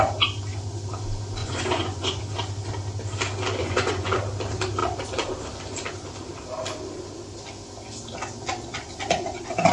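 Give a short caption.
A Borzoi eating from a stainless steel bowl: irregular clicks and taps as the dog's mouth works in the metal bowl.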